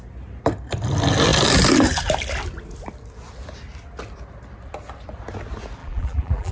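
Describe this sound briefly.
A die-cast toy car rolling down a plastic slide.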